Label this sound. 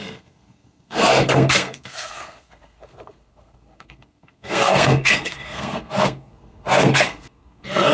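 paper trimmer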